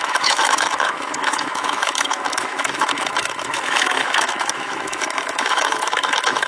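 Thin laser-cut plywood deck panel being bent and pushed into the slots of a plywood hull frame: a dense run of small wooden clicks and scraping.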